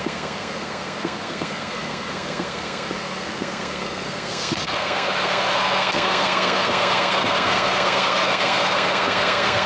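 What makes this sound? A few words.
engine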